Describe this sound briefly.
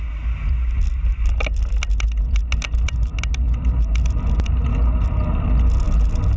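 Wind buffeting the microphone of a camera on a moving bicycle, a loud, steady low rumble.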